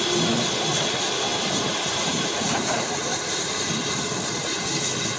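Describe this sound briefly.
Goods train of four-wheeled wagons rolling slowly past behind a diesel locomotive that is drawing away: a steady rumble and hiss of wheels on rail.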